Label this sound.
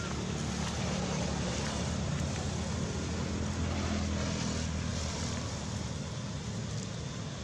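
background noise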